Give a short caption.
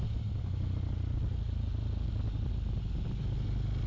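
Small Suzuki motorcycle's engine running steadily as it is ridden along at road speed.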